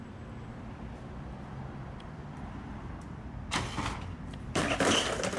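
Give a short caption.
A BMX bike and rider hitting asphalt.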